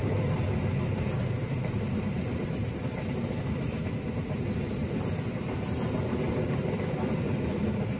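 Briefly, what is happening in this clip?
Taksaka passenger train, hauled by a diesel locomotive, approaching with a growing rumble.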